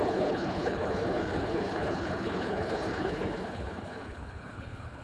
Soundscapes > Urban
The sound of a passing tram recorded on a phone in Tampere
Field-recording, Railway, Tram